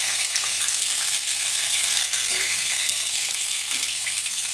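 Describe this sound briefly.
Flat beans and potato slices sizzling in hot oil in a steel kadai after a nigella-seed tempering.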